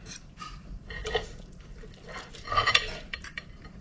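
Fork and knife scraping and clinking on a ceramic plate while cutting into rotisserie chicken thighs: scattered light clicks, with a louder clatter about two and a half seconds in.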